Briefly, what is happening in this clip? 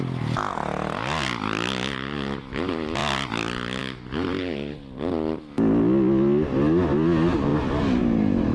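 2023 Yamaha YZ450F's single-cylinder four-stroke engine, with a Yoshimura full exhaust system, ridden hard: its pitch climbs and drops again and again as the throttle is opened and shut through the gears.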